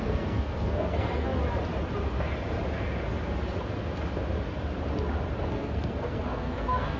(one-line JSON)
{"title": "Areos, Athina, Greece - Hadrian's Library", "date": "2021-10-29 19:30:00", "description": "Standing in one of the busiest locations of Hadrian's Library, during a rush hour.", "latitude": "37.98", "longitude": "23.73", "altitude": "69", "timezone": "Europe/Athens"}